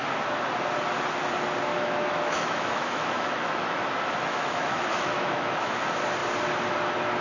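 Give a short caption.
Makor Q-One automatic spray machine running and spraying: a loud, steady rush of air with a few faint steady whining tones riding on it.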